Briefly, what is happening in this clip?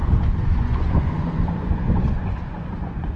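Wind buffeting the microphone with a steady rumble, over road traffic passing on the street.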